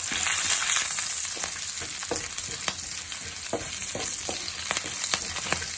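Chana dal, cumin seeds and green chillies sizzling in hot oil and ghee in a nonstick frying pan, the tempering for upma, stirred with a wooden spatula. A steady hiss runs under scattered short taps and scrapes.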